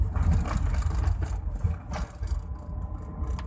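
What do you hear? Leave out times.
Car cabin noise while driving: a steady low engine and road rumble, with scattered knocks and rattles.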